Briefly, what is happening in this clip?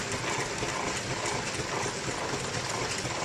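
Steam traction engine running, its steam hissing steadily with a regular beat of exhaust chuffs.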